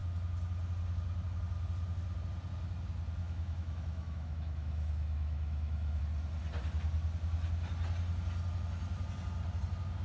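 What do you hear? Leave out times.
Diesel locomotives of a departing freight train, an EMD SD60 leading Union Pacific SD70-series units, running under power as they pull slowly past: a loud, steady, deep engine drone.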